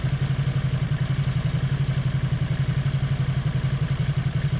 Sound effects > Other mechanisms, engines, machines
puhelin clip prätkä (12)
Description (Motorcycle) "Motorcycle Idling: distinctive clicking of desmodromic valves, moving pistons, rhythmic thumping exhaust. High-detail engine textures recorded from close proximity. Captured with a OnePlus Nord 3 in Klaukkala. The motorcycle recorded was a Ducati Supersport 2019."
Ducati, Motorcycle, Supersport